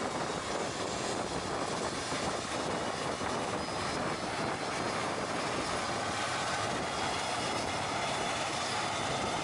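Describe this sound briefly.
Mi-8 helicopter's turbine engines starting up on the ground: a loud, steady jet-like whine and rush.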